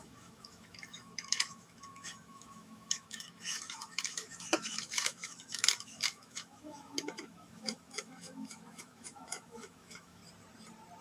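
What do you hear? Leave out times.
Scattered small clicks and scrapes of copper wire and screw terminals being handled as a phase wire is fitted to a socket on a small electrical board, over a faint steady hum.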